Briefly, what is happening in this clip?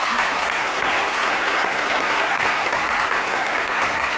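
Audience applauding: many hands clapping steadily.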